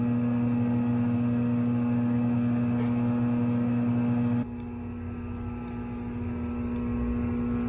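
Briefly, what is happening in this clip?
Crankshaft grinding machine running with a steady, loud motor hum carrying a strong low tone.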